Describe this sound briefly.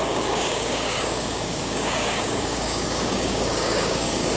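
Pressure washer jet spraying water hard against a zero-turn mower's deck and tires. It is a steady, continuous hiss with no breaks, blasting off mud and grass stains loosened by a soaked-on truck wash.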